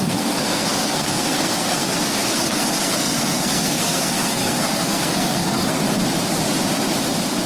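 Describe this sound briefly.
Ocean surf: a steady wash of waves breaking.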